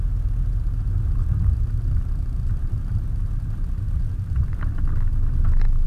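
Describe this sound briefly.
Delivery truck's engine and road noise heard inside the cab while driving.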